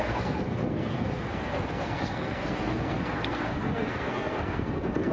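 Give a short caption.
Six-wheeled off-road trial truck's engine running steadily under load as the truck climbs a steep dirt bank.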